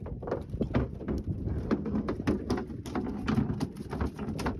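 A freshly landed catfish thrashing on a boat's deck: a rapid, irregular run of knocks and slaps.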